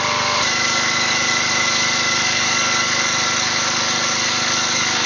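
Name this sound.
cable blowing machine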